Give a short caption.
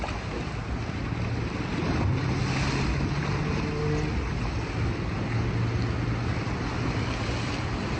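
Sea ambience: small waves washing on a rocky shore under steady wind noise on the microphone, with a few low buffeting thumps.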